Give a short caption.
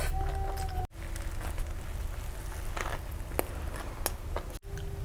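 Close-miked eating sounds: biting and chewing into a soft burger bun, a fried egg pakoda and a mouthful of noodles, with wet smacks and crackles. They come in short pieces cut together.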